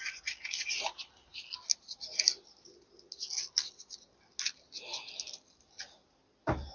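Fresh taro (gabi) leaves and stalks being torn and snapped by hand as their edges are stripped off: scattered crisp snaps and leafy rustles. A couple of dull thumps near the end.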